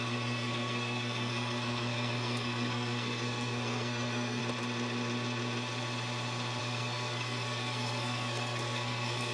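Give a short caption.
Metal lathe running steadily under power, its spindle drive giving a constant low hum with a high whine over it, while the cutting tool turns down the diameter of a small steel lifter for a model radial engine.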